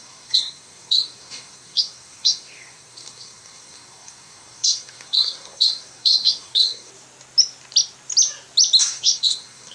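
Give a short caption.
Newly hatched domestic chicks peeping: many short, high chirps, singly and in quick runs. There are two brief scuffling noises from handling, and a faint low hum throughout.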